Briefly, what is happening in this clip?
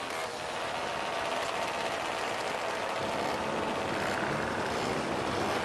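Several moped engines running together on a group ride, their pitches sliding up and down as the riders change speed, over a steady rushing noise.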